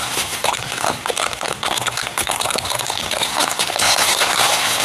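Pocket knife whittling a wooden hammer handle: a rapid, irregular run of short shaving strokes, small clicks and scrapes of the blade on the wood.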